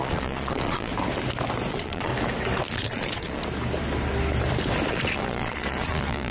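Footsteps on paving with the rustle and knocks of a carried gym bag and a hand-held camera, a string of small clicks and knocks over a low rumble.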